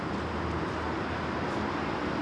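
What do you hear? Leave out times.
Electric trams running on street track: steady wheel-on-rail rolling noise with a few sharp clicks.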